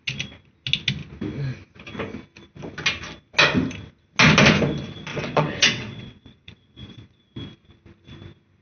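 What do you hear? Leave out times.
Clicks, knocks and rattles of a washing machine motor's start capacitor and its metal strap bracket being handled and fitted into place.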